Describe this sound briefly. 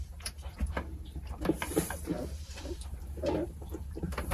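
A litter of Jindo puppies moving about in a cardboard box: many small scratches and patters of paws on the cardboard, with faint puppy sounds in among them.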